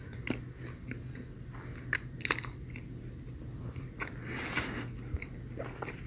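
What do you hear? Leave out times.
Close-miked mouth sounds of a person chewing a McDonald's Filet-O-Fish sandwich.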